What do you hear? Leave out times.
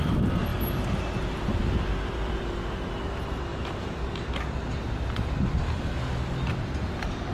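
Road traffic noise: a steady low rumble with a few faint clicks.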